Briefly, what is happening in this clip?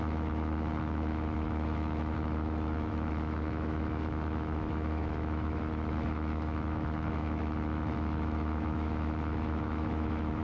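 Small aircraft's propeller engine running loud and close.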